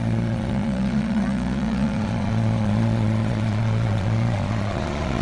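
Off-road 4x4's engine revved up sharply and then held at high, steady revs as the vehicle churns through deep mud, the note rising slightly near the end.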